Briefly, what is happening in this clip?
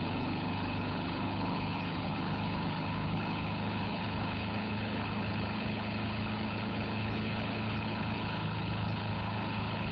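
BMW R1200RT's air/oil-cooled flat-twin engine running on the move.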